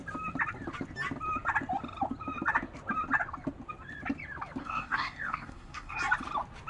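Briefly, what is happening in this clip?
A flock of domestic turkeys and other poultry calling and clucking, many short overlapping calls with no pause.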